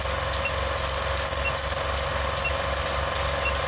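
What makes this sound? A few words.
machine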